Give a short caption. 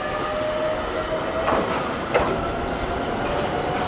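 Ichibata Electric Railway electric train (car 1003) moving off slowly: a steady motor whine rising gently in pitch as it gathers speed.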